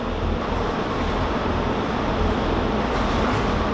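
Steady rumbling background noise with a strong low drone and an even hiss above it, with no distinct events.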